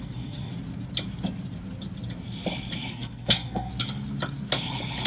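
Light metallic clicks and clinks, with a little scraping, as the rear brake caliper and its bracket are wiggled loose from the rotor by hand, over a steady low hum.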